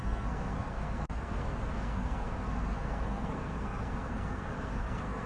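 Steady rumble of a car driving on a city street: road and engine noise, heaviest in the low end, with a split-second dropout a little under one and a half seconds in.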